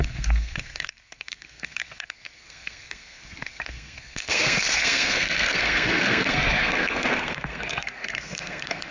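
Rain clicking close to the microphone, then about four and a half seconds in a sudden close lightning strike: a sharp crack followed by loud thunder that rumbles on and slowly fades over about four seconds.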